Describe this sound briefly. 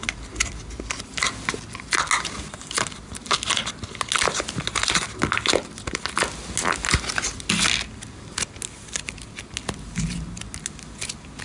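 Small plastic slime containers being handled and opened by hand.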